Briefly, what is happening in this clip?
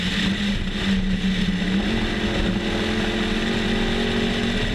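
Sunbeam Tiger race car's Ford V8 engine running hard under load, its pitch climbing and dropping back with throttle and gear changes between longer steady stretches.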